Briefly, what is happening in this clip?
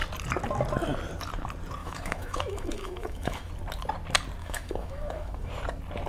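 Close-miked eating: mouth sounds of chewing food, with scattered light clicks of chopsticks and a fork against bowls and plates.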